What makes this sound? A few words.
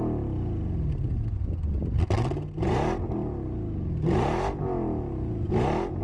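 car exhaust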